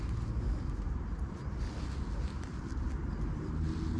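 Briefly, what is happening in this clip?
Low, steady rumble of wind and handling noise on a body-worn camera's microphone.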